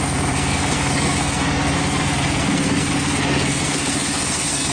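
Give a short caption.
Large vertical band sawmill running steadily, its drive and spinning blade giving an even mechanical drone.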